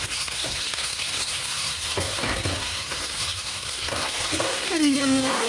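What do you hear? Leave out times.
Chicken pieces cooking in a covered wok, a steady watery hiss over a low hum with a few knocks.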